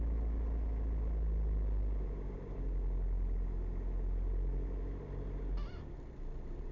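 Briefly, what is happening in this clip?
Car engine running at low speed, heard from inside the cabin through a dashcam, its steady low hum shifting in pitch a few times as the car creeps along. A few short sharp clicks break in.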